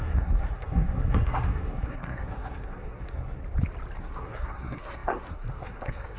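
Wind buffeting the microphone: a gusty low rumble with scattered small taps, easing off over the few seconds before it cuts off suddenly near the end.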